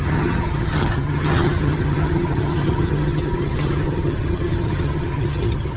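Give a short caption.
Heavy diesel engines of construction machinery running under load.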